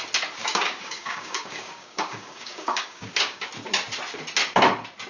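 Folding aluminium roll-top camp table being unfolded and set up: a run of light metallic clicks and clatters from the frame and slats, with louder knocks near the end.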